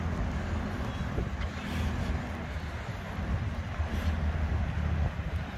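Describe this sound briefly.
Low, uneven rumble of road traffic from a multi-lane city road, with a few faint rushing swells.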